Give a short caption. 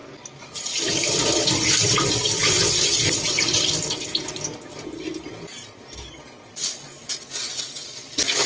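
Kitchen knife chopping garlic and chillies on a cutting board.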